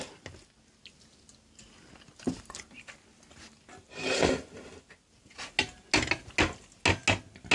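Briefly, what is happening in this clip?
A cat eating mashed potatoes and peas off a plate, with short wet clicks of chewing and licking.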